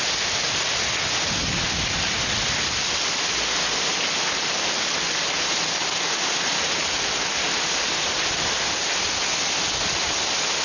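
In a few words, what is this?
rain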